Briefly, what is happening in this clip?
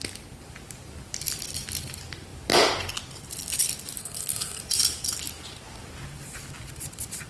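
Hands handling small plastic containers and toys.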